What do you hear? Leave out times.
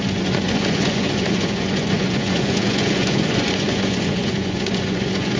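Steady rain falling, with many fine raindrop ticks, over a steady low hum.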